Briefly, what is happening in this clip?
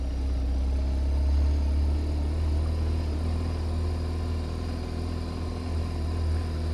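Motorcycle engine running at low speed as the bike climbs a steep street.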